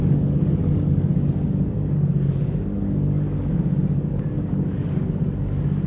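Jet ski engine running at speed, with water rushing past the hull and wind buffeting the microphone.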